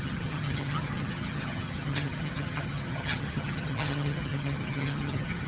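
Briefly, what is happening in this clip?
Steady low drone inside an airliner cabin on the ground, with a few light clicks.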